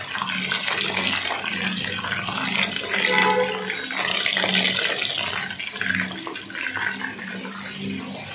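Oil sizzling around chicken drumsticks shallow-frying in a pan: a continuous bubbling hiss that eases off a little near the end.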